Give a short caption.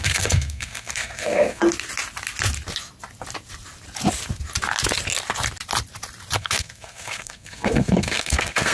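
Paper cups being crumpled and torn by hand: dense crinkling and crackling.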